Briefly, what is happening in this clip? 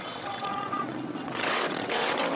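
A stream of motorcycles running past close by.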